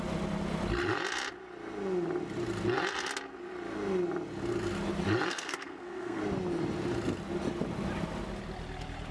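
Jaguar F-Type V8 S's 5.0-litre supercharged V8 revved through its quad exhaust tailpipes while standing still. The engine note rises and falls several times, with a harsh burst at the top of each rev.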